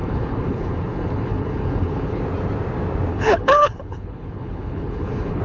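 Steady roar of an airliner cabin in flight: engine and air noise. About three seconds in, a brief high-pitched sound with a falling then held pitch cuts through it.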